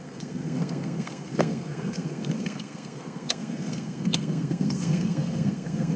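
Low steady rumble of wind on the microphone, with three sharp clicks from a baitcasting rod and reel being handled and cast, and a short high hiss as the cast goes out near the end.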